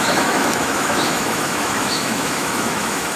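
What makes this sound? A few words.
ambience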